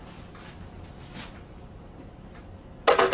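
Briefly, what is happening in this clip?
Coins clattering through a circa 1930 two-piece payphone's coin mechanism.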